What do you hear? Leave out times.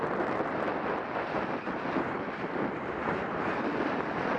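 Wind rushing over an action camera's microphone during a ski descent, a steady rush mixed with skis hissing and scraping on snow.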